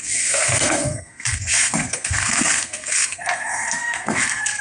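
A rooster crowing in the background, a faint held call in the second half, over several bursts of rustling noise.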